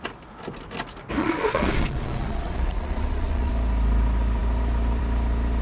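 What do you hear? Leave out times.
Clicks and key rattles inside a Volkswagen Caravelle cab.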